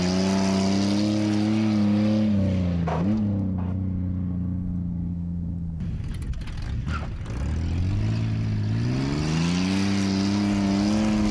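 Ford Explorer's engine revving hard under acceleration. Its pitch climbs and holds high, drops away about halfway through, then climbs and holds high again, over a steady hiss.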